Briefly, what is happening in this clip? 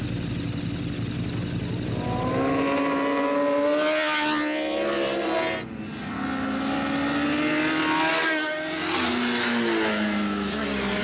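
Sport motorcycles accelerating hard through corners and passing one after another, engine pitch climbing and dropping back with each gear change.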